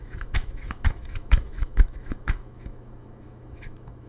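A deck of tarot cards being shuffled by hand: a quick run of sharp card flicks, about three or four a second, that stops about two and a half seconds in, leaving only a few faint clicks.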